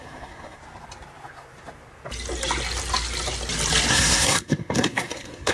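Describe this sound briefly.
Kitchen tap water running and splashing onto a stainless steel basin in a sink while dishes are rinsed.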